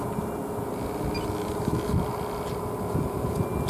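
Low rumble of wind on the microphone, with a faint steady hum and a soft thump about two seconds in.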